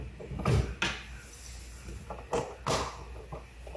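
Handling knocks and clicks as a Dymo DiscPainter disc printer is unplugged and tipped over onto its side on a wooden table: a few sharp knocks, the loudest about three seconds in, then small ticks.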